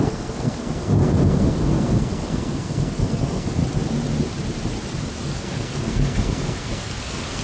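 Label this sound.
thunderstorm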